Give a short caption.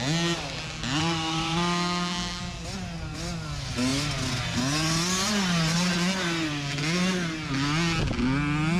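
Mini dirt bike engines revving high as the small bikes pass close one after another, the pitch rising and falling over and over as the throttle is worked.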